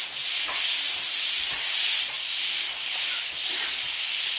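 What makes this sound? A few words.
pole sander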